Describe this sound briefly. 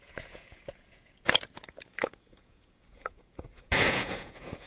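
Water sloshing and splashing against a camera at the surface, with sharp knocks in between.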